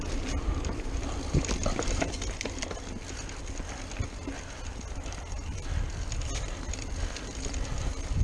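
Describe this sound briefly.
Mountain bike rolling along a dirt singletrack: a steady rumble of tyres on the trail and the bike rattling, with sharp knocks now and then as it hits bumps.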